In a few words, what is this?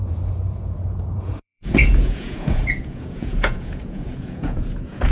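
footsteps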